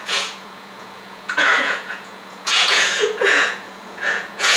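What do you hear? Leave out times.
A person crying.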